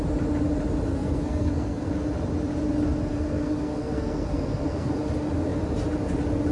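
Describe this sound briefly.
Interior running noise of a Škoda Artic low-floor tram moving through a tight curve, heard at the articulation joint: a steady hum with a held tone, and a few light clicks.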